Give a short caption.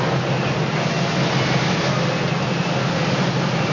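Steady low drone of a tug's engines heard on board, with an even hiss over it.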